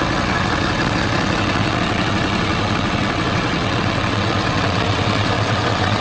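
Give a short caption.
A truck engine idling steadily, an even low hum with no change in speed.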